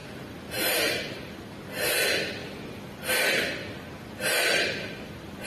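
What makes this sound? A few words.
breathing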